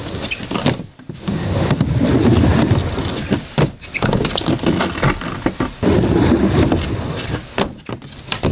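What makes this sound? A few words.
skateboard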